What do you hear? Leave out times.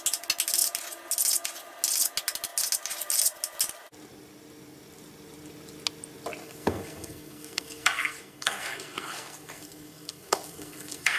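Metal spoon stirring mashed potatoes in a stainless steel saucepan, clinking and scraping against the pot's sides and bottom in irregular bursts, with a few brief pauses.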